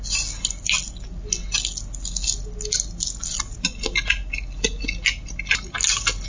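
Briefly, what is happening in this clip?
Close-miked mouth sounds of a man chewing soft, oily chopped paratha kottu.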